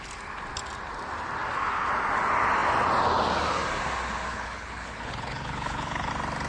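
A car passing on the road, its tyre and engine noise swelling to a peak about two and a half seconds in, then fading. Near the end a small motorcycle engine approaches, its pitch rising steadily.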